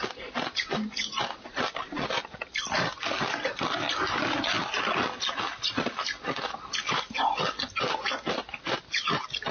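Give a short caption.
Crushed matcha ice being chewed, close to a clip-on microphone.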